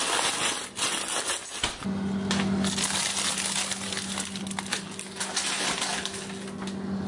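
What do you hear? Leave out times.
Frozen food packages and plastic bags being handled, crinkling and rustling, with several knocks as frozen items are taken out of a freezer and packed into an insulated backpack.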